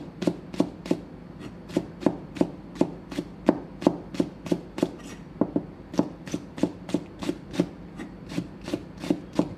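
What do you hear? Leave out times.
Chef's knife slicing green chilli peppers into thin rings on a plastic cutting board.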